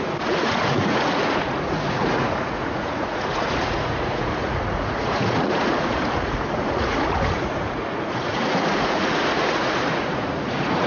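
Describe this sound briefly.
Ocean surf breaking and washing in.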